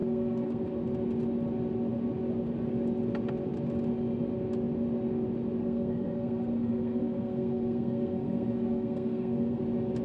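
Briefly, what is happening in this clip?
Steady cabin drone of an Airbus A320 taxiing after landing, with its engines at low power. It is a constant hum of several steady tones over a rushing noise, with a few faint clicks.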